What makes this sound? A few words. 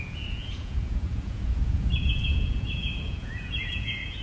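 thunderstorm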